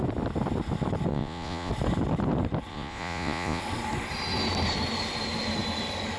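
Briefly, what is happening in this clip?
Wind rushing and buffeting over a bike-mounted action camera's microphone on a fast road-bike descent at 30 to 40 mph.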